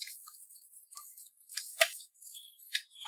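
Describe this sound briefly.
Pizza dough being kneaded by hand on a silicone pastry mat: the sticky dough smacks down and peels off the mat and fingers in irregular soft clicks and slaps.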